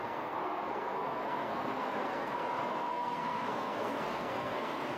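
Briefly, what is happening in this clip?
Tsukuba Express train running through an underground station at speed without stopping: a steady rush of wheels and motors.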